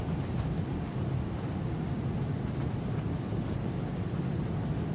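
Wind-driven rain on a cruise ship's window, heard from inside: a steady low rumble with a few faint ticks of drops striking the glass.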